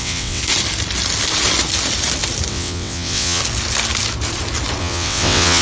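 Plastic sheeting and masking paper crinkling and tearing as they are pulled off a freshly painted wheel's tire, with a few short, sharper crackles and the loudest rustling near the end.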